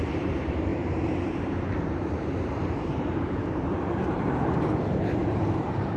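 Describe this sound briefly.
Steady road traffic noise from cars on a city street, an even hum that swells and fades gently.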